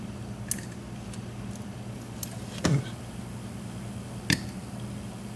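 A few small sharp metallic clicks and one duller knock as the tiny driver pins and brass body of a tubular cam lock are handled and set down on a workbench, over a steady low hum.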